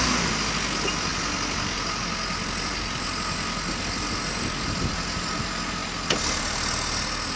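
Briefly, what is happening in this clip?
John Deere 310SJ backhoe loader's diesel engine running as the machine drives and manoeuvres.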